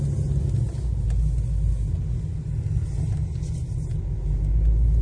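Car engine and road rumble heard from inside the moving car's cabin, a steady low rumble that grows a little louder in the second half, with a few faint clicks.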